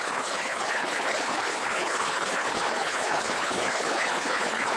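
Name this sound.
audience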